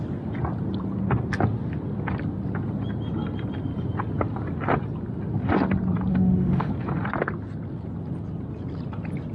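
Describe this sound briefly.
Wind buffeting the microphone over choppy water lapping against a rocky shore, a steady rushing noise. Scattered small clicks run through it.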